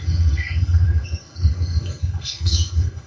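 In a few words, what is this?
bird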